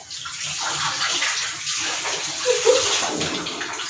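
Kitchen tap running steadily into the sink as dishes are washed under it.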